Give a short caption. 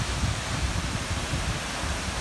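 A waterfall's steady rush of falling water, a hiss spread evenly from low to high pitches. A low rumble swells and fades underneath.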